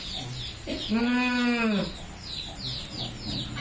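A single drawn-out call about a second long, starting about a second in, its pitch rising then falling, with faint high chirps repeating throughout.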